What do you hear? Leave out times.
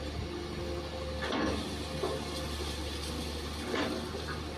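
Hydraulic excavator's diesel engine running steadily while digging.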